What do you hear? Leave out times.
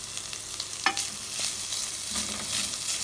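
Steak strips and green bell pepper sizzling in bacon fat in a pot while a wooden spoon stirs them, with scrapes and light knocks of the spoon against the pot.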